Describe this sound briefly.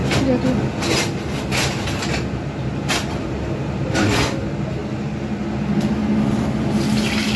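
Soya chaap pieces sizzling as they fry in hot fat in a pan.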